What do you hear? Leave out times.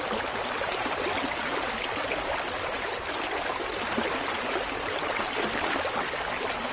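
A stream flowing steadily, water running with a continuous rushing sound.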